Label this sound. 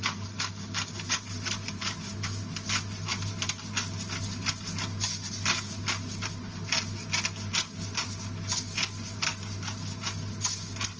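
pepper grinder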